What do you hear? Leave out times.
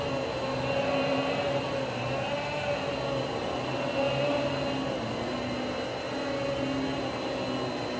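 Riccar Pizzazz canister vacuum running at a steady high whine while its electric power head is pushed and pulled over carpet, a lower hum swelling and dropping with each stroke.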